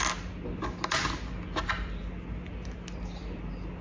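Plastic Kinder Joy egg packaging being handled. There is a brief rustle with clicks at the start, a single sharp plastic click about a second in, and two softer ticks just under two seconds in. After that only a low hum remains.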